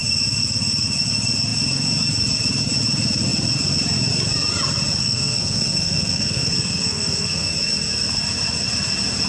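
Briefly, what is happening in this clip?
Steady high-pitched insect drone, as from cicadas, holding several even pitches without a break.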